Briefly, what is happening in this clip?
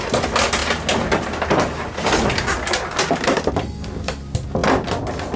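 Clear plastic packaging and a cardboard box clicking and crinkling in quick irregular bursts as a large vinyl figure is worked out of them.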